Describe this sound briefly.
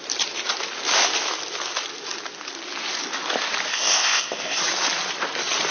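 Footsteps through dry fallen leaves.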